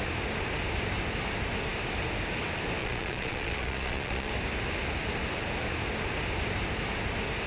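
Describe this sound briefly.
Water pouring from the square concrete spouts of a large fountain and falling into its pool: a steady, even rush of splashing water.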